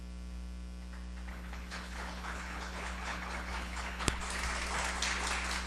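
Applause breaking out and building from about one and a half seconds in, over a steady electrical hum. A single sharp knock about three and a half seconds in.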